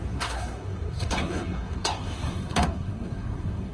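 Four sharp metallic clinks about a second apart, from a metal spoon knocking against steel utensils and a flat steel griddle while chutney is spread on vada pav buns, over a steady low background hum.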